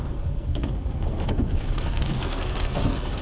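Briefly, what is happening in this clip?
Car driving, heard from inside the cabin: a steady low rumble of engine and tyres on the road, with many small ticks and rattles throughout and a few louder knocks.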